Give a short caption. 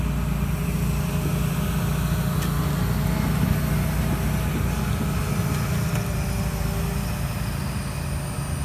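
Hitachi ZX225 excavator's diesel engine running steadily as the machine loads soil and swings its bucket.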